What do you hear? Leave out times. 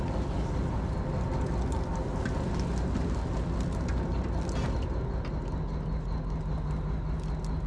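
An engine running steadily at a constant speed, with a few light knocks.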